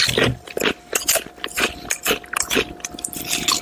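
Ridged potato chips crunching as they are bitten and chewed close to the microphone, in quick, irregular crunches.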